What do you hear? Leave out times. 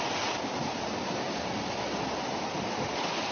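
Whitewater of the Chemal River rushing over rocks in rapids and below the old hydro dam's spillway: a steady, even rush.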